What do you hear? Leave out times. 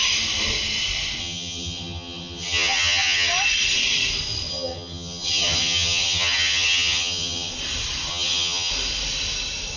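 Train passing: a loud hiss with faint high squealing tones.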